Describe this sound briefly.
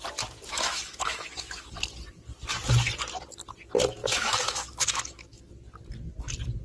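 Freshly caught fish flapping in a shallow aluminium basin: irregular wet slaps, splashes and knocks against the metal.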